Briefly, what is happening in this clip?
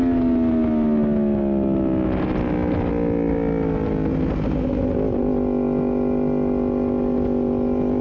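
Sportbike's inline-four engine heard from the rider's seat at speed on a track.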